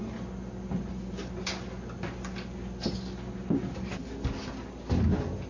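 Scattered knocks and clicks of handling and moving about a room, with a louder thump about five seconds in, over a faint low steady hum.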